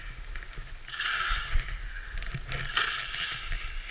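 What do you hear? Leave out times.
Axial Yeti Score RC trophy truck's electric motor whining in several short bursts of throttle as it drives through snow, over a low rumble of wind and handling on the microphone.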